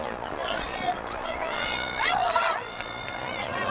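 Voices of lacrosse players and spectators shouting and calling out on an open field, with one louder shout a little past halfway. A low steady hum comes in near the end.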